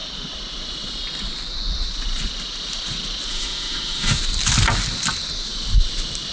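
Steady high-pitched insect chorus, with a few scattered knocks and taps around the middle.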